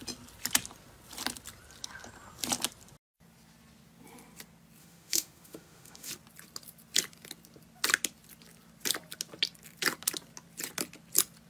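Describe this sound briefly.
Hands pressing and squeezing thick glossy slime, making many quick, irregular sticky clicks and pops.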